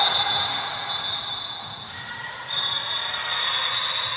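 Basketball game play on an indoor court: the ball bouncing and sneakers squeaking, with high squeals that come and go.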